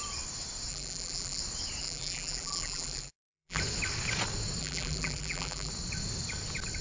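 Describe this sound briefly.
A steady, high, continuous insect chorus with a pulsing texture.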